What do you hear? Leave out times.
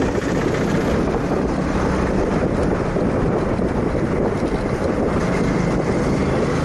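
Motorcycle engine running steadily at road speed, heard from the rider's seat while riding.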